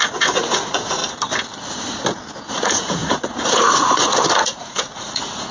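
Irregular metallic clicks and clinks of a hand tool on the fuel vaporiser's threaded fitting on the diesel exhaust as it is undone, with a denser run of clicks and rustling about three and a half seconds in.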